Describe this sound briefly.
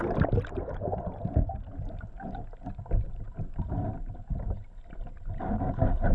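Kayak roll.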